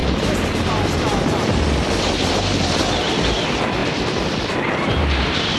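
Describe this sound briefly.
Steady wind rush on the microphone of a camera moving fast down a ski slope, mixed with the hiss of sliding over packed snow.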